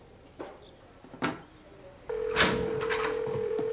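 A couple of soft clicks, then a smartphone's steady single-pitch telephone tone lasting about two seconds, the tone of an outgoing call being placed.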